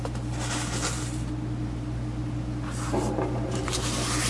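Cardboard rustling and scraping as a steel transmission cluster gear is tipped over and stood upright on it by hand, in several bouts of handling, over a steady low hum.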